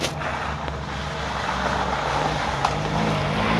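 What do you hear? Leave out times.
Lada Niva off-roader driving through deep mud and passing close by.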